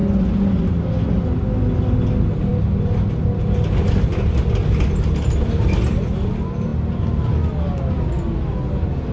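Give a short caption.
MAN NM 243 midibus under way, heard from inside: its MAN D0836 six-cylinder diesel running with the ZF Ecomat automatic gearbox.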